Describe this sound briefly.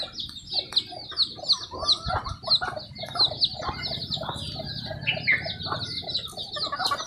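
Domestic chickens clucking.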